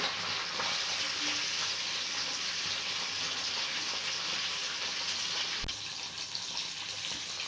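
Whiting (kilanga fish) deep-frying in hot oil in an iron kadai: a steady sizzle, with one sharp click about two-thirds of the way through.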